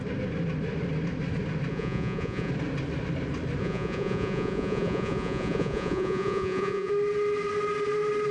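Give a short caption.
Replica 4-4-0 American-type steam locomotive No. 17 'York' running under steam with a train of wooden coaches.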